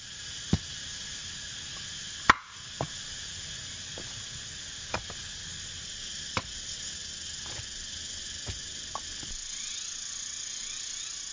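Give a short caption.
A steady high insect chorus, with sharp irregular knocks of a knife blade splitting small sticks of kindling.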